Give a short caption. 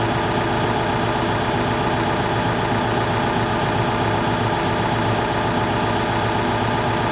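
TYM T654 tractor's diesel engine running steadily at low throttle, below PTO speed, heard from inside the cab.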